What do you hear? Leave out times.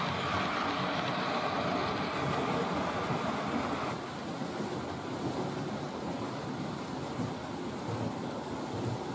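H0-scale model train running on the layout's track: a steady whir of wheels on rails and motor that swells as the train passes nearest.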